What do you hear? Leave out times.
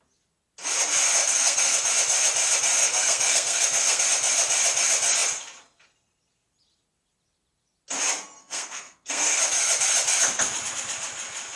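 MTD lawn tractor engine being cranked by its electric starter in four long tries with short pauses between them, the last preceded by two brief blips. It turns over but does not catch: it is getting fuel to the carburetor after a fuel-filter change, and the owner suspects the carburetor.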